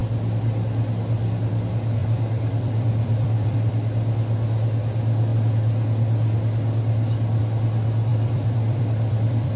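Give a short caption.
A steady low mechanical hum that holds one pitch and level throughout, with a faint hiss over it.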